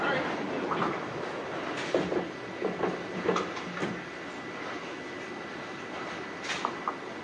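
Duckpin bowling alley din: balls rolling down the lanes with a steady rumble, and scattered sharp clatters of pins and balls knocking together. Voices murmur in the background.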